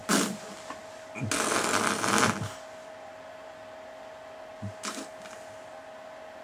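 A man's heavy breathing through an open mouth: a short gasp, then a loud breath out lasting about a second, and a faint double breath near the end. A faint steady hum runs underneath.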